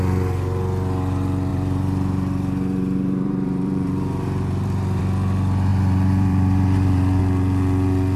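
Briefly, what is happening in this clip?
Single-cylinder engine of a gas walk-behind lawn mower running steadily at mowing speed while it is pushed across grass.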